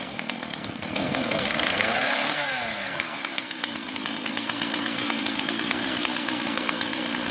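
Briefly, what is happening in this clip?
Stihl MS 170 two-stroke chainsaw running just after being started.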